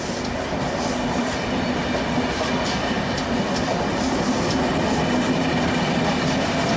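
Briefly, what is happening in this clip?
Trenitalia Rock double-deck electric multiple unit running past.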